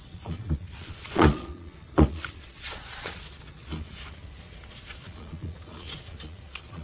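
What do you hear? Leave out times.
Clunks and clinks of the rear wheel hub bearing assembly being worked off the axle.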